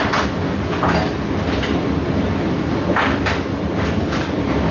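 Indesit IDC8T3 condenser tumble dryer running mid-cycle: a steady rumble of the turning drum, with irregular knocks and clicks from the load tumbling inside, the loudest about three seconds in.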